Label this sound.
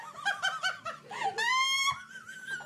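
laughter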